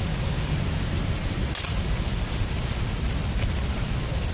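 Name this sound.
insect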